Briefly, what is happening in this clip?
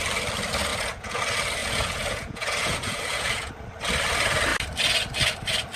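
Turning tool cutting a cedar blank spinning on a wood lathe, a rasping scrape of steel on wood.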